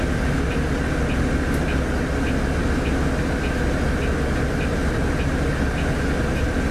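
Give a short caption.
Steady running noise of a Volvo B8RLE bus heard from inside the cabin, its six-cylinder diesel and ventilation giving an even hum with a constant mid-pitched tone.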